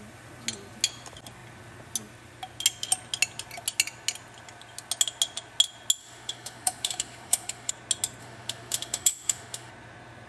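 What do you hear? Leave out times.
Spaghetti and shrimp sizzling steadily in a frying pan.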